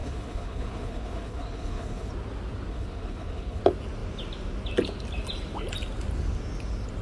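Water dripping and lapping around a kayak, with two sharp knocks about a second apart midway and faint bird chirps.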